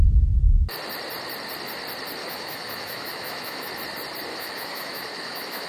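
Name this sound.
cricket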